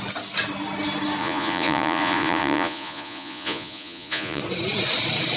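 Double-spindle CNC lathe running: a steady machine hum and whine that fades about halfway, with loud hissing stretches, the longest about two and a half seconds in, and a few sharp clicks as the tool slide moves between the spindles.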